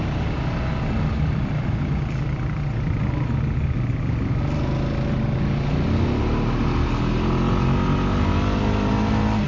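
ATV engine running under load, its pitch rising steadily from about halfway through as it accelerates, then dropping off shortly before the end.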